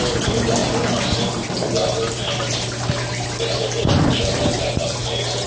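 Vortex water fountain running: water swirling and splashing as it drains down the whirlpool in a glass cylinder, over a steady low hum. A louder thump comes about four seconds in.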